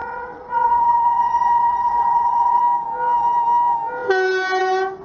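WAP7 electric locomotive's air horn sounding long blasts as the train approaches at speed. About four seconds in the horn switches to a lower, harsher note for about a second.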